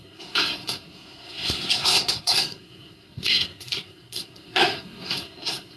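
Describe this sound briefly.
Washed masoor dal tipped into a metal kadhai of water: an irregular run of splashes and clinks of the vessel against the pan.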